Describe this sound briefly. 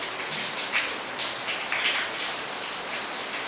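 A steady, even hiss with scattered light ticks, unchanging throughout.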